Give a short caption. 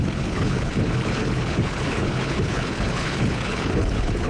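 Heavy rain drumming on a vehicle, heard from inside the cabin while it drives on a wet road.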